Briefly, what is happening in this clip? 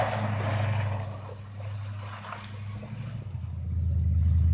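1983 Dodge D150 pickup's swapped-in 360 V8, running through open headers with no exhaust, revving up and down as the truck slides around in snow.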